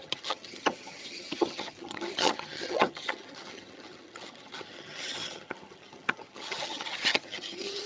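Scattered plastic clicks and knocks with glove rubbing, as an LED headlight bulb is worked into its retaining bracket inside a car's headlight housing.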